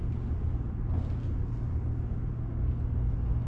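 Steady low rumble with a faint hiss, unchanging throughout, with no distinct knocks or footfalls standing out.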